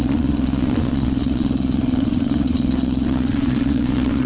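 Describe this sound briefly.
Quad (ATV) engine running at steady revs under way on a gravel track, heard close up from the rider's seat as an even drone.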